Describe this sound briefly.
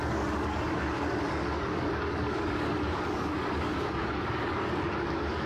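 A field of stock cars running laps on the oval, many engines blending into one steady, loud noise.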